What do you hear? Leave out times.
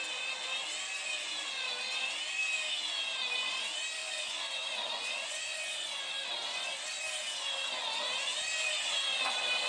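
Small 12-volt electric motor driving the drum of a stainless steel model cement mixer.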